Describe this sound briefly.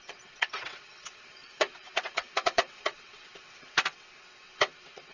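Hand work at a bathtub during tub and surround removal.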